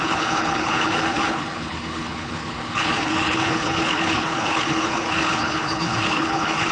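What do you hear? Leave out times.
Mill-drill running with an end mill facing the top of a plug-welded steel block: a steady motor hum under the hiss of the cut.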